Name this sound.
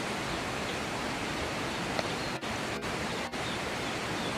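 ambient noise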